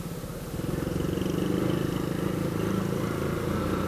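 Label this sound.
motorcycle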